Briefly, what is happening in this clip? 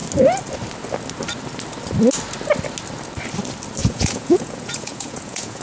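A cigarette being lit.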